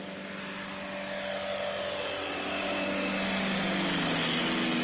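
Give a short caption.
Light aircraft's propeller engine passing low overhead.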